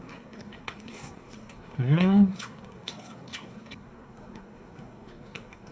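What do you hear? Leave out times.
Close mouth sounds of someone chewing a soft chicken-breast frankfurter: scattered wet clicks and smacks.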